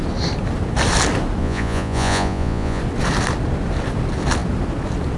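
Footsteps crunching on dry fallen leaves and loose stones, about one step a second, over a steady low rumble.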